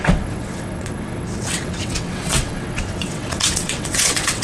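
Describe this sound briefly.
Football trading cards and their pack wrapper handled by gloved hands.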